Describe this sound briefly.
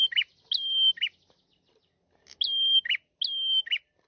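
A caged prenjak, a small rufous-capped songbird, calling in short phrases of two or three sharp notes, each note a high tone that drops off steeply.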